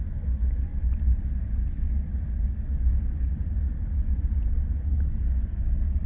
Utena, Lithuania, tiny ice drone
I have alreadyrecorded on this spot several times. But now there's newly built road above and some large pipe under it. The stinky waters flows through it and forms kind of little waterfall covered with ice. I placed a pair contact mics on this tiny ice...